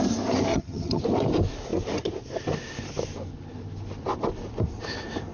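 WeatherTech floor mat being slid into the footwell, scraping against the floor for about a second, then scattered knocks and taps as it is pushed and positioned over the snap-in points.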